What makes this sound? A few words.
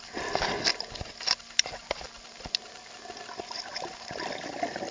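water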